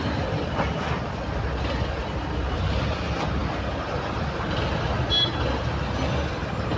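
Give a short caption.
Dense slow highway traffic heard up close among trucks: engines running and rising and falling, with a few short horn toots.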